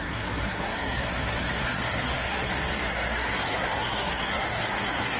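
Distant road traffic: a steady hum of cars and trucks on a multi-lane road, growing slightly louder about halfway through.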